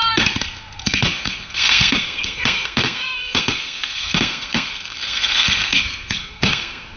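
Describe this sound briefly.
Consumer aerial fireworks going off in quick succession: about twenty sharp bangs of shells bursting overhead, unevenly spaced, with crackling between them.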